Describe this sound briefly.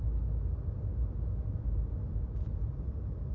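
Steady low rumble of a car driving: engine and tyre noise with no sharp events.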